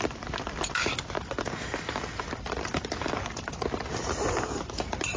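Rain pattering irregularly on the tent, a dense scatter of small taps, with light metal clinks from a small cooking pot and chopsticks. A sharper clack comes near the end as the pot is set down on the table.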